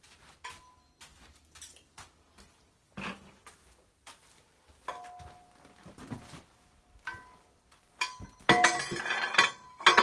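Scattered knocks and metallic clinks of tools and steel parts being handled on a pipe-bursting puller, ending in a loud burst of metal-on-metal clanking and ringing in the last two seconds.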